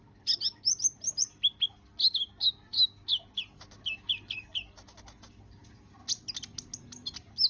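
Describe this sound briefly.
Male kolibri ninja (van Hasselt's sunbird) singing hard.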